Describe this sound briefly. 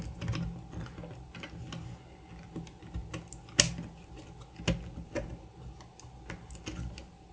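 Irregular clicks and taps of a Logitech G300s mouse's plastic shell and circuit board being handled and fitted back together.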